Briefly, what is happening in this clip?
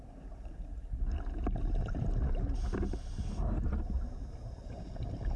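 Underwater camera audio: a muffled low rumble of moving water against the camera housing.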